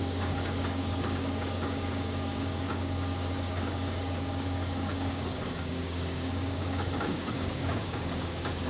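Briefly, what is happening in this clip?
Excavator diesel engine running steadily, heard from inside the cab.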